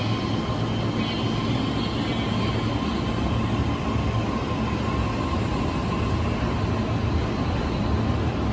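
JR East E131 series electric multiple unit pulling out of the platform, its motors and wheels running steadily as the cars move past close by, gathering speed.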